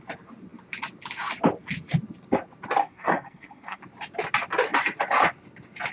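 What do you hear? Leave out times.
Cardboard card box being opened and a wrapped card pack handled: an irregular run of short crinkles, rustles and taps of paperboard and wrapper.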